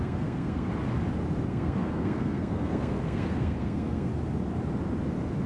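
Wind blowing steadily over a snowy mountaintop, a low rumbling rush with wind buffeting the microphone, swelling slightly about three seconds in.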